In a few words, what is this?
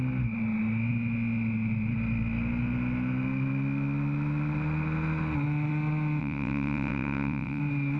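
motorcycle engine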